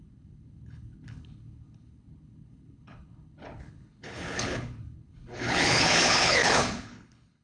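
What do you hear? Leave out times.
Cordless drill/driver driving self-drilling countersunk screws through a stretch-ceiling profile, in several bursts.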